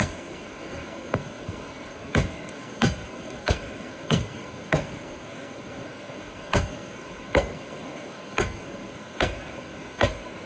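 Small hatchet chopping kindling: about a dozen sharp knocks of the blade into wood, in two quick runs with a pause of about two seconds between them.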